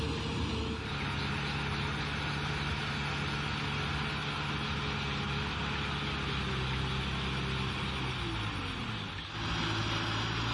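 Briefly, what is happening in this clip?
Kubota M6040SU tractor's diesel engine running steadily under load while pulling a rotavator through a flooded rice paddy, the rotor churning water and mud.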